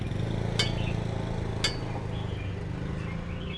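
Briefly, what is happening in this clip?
Steel tubing and a metal square being handled on a workbench, with light knocks and clinks over a steady low hum.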